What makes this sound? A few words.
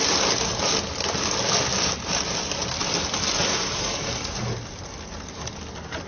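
plastic bag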